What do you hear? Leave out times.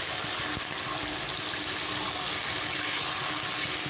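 Water poured into a hot kadai of fried onion-tomato masala, the spice paste hissing and bubbling as it is stirred with a wooden spatula and comes up towards the boil.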